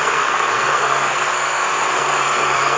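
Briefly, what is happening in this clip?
A jigsaw cuts through plastic interlocking garage floor tiles clamped to a board.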